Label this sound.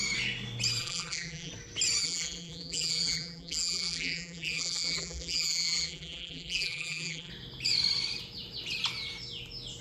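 budgerigar chick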